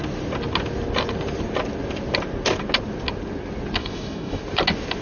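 Irregular clicks and knocks from a passenger-side upper strut mount, picked up by a clamp-on transmitter and played through a Steelman wireless ChassisEar receiver's speaker, with two loud knocks close together near the end. The knocking is the sign of a faulty upper strut mount.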